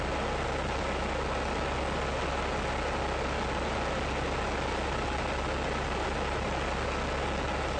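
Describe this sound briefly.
Helicopter in flight, loud and steady: a deep rotor and engine rumble with a thin, steady high whine over a constant rush of air.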